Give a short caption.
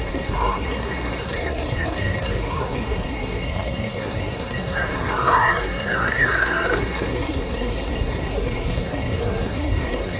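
Night bush ambience: a steady, fast-pulsing chorus of crickets.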